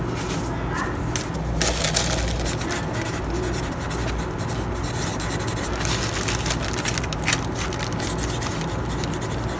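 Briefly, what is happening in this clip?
Felt-tip marker writing on paper card stock, faint scratchy strokes.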